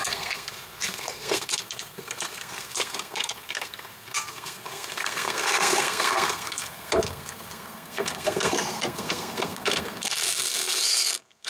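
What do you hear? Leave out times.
Hand ratchet and socket clicking on a rusty 17 mm brake caliper bolt as it is worked loose, with metal tool clinks.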